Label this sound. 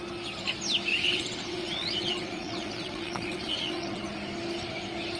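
train horn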